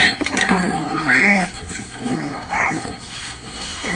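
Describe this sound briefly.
French bulldog puppies growling as they play-fight.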